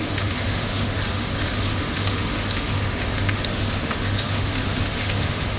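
Eggs and pieces of syglino (salted smoked pork) sizzling in hot olive oil in a frying pan, a steady crackle with many small pops, over a low steady hum.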